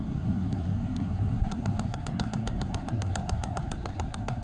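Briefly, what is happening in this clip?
Wire whisk beating eggs in a stainless steel mug.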